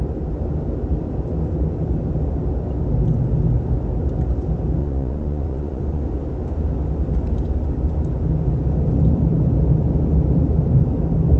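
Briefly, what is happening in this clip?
Steady low rumble of engine and road noise inside the cab of a Ram 3500 pickup driving along at road speed.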